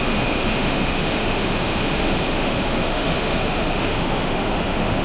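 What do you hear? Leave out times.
Steady rushing noise of a vehicle driving along a mountain road, heard from inside the vehicle.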